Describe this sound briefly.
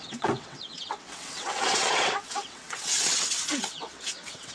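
Chickens clucking.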